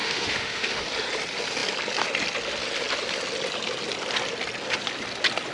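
Heavily loaded garden utility wagon pulled along a concrete walkway: its wheels give a steady rolling noise, with scattered small rattles and clicks from the cart.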